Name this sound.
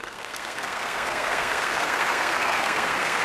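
applause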